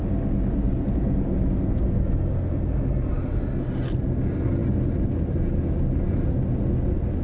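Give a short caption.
A car driving along a road: steady engine hum over tyre and road rumble.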